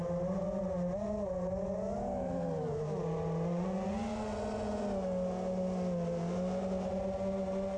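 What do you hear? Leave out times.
Brushless motors and propellers of an FPV quadcopter, heard from its onboard camera, whining loudly and without a break. The pitch slides up and down with the throttle and dips briefly a few times.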